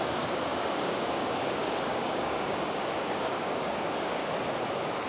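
Steady rush of a flowing river's current, an even hiss with no distinct events.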